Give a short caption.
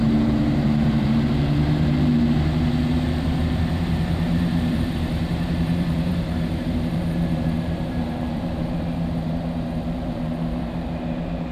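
A Class 323 electric multiple unit running along the platform, a rushing rail and traction noise that swells and fades.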